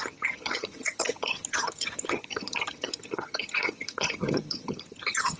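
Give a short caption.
Close-miked chewing of an edible soap-bar replica.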